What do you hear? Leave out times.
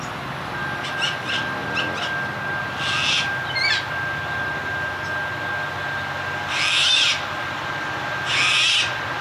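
Birds calling in short, loud bursts.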